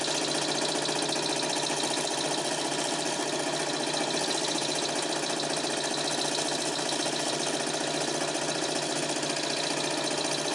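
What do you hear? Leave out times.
Super 8 film projector running with a steady mechanical hum from its motor and film transport.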